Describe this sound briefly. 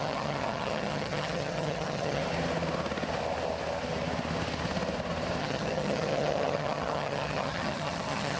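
HH-60G Pave Hawk helicopter hovering low over water: steady, loud rotor chop and engine noise.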